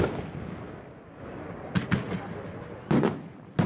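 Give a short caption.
Fireworks.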